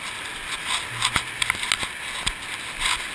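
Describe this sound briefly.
Irregular clicks, knocks and rubbing from a GoPro in its waterproof housing swinging on a neck cord against the walker's body with each step. Beneath them is a steady hiss of wind and surf.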